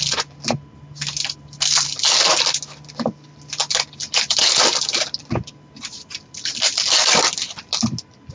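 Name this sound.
card pack wrapper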